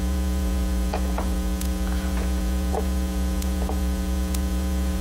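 Steady low electrical mains hum with a handful of faint, scattered light clicks.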